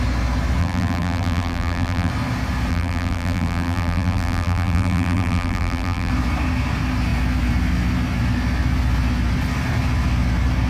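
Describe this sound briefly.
Loram rail grinding train working along the track, its diesel engines and rail-grinding stones making a steady, loud low drone with a noisy hiss above it.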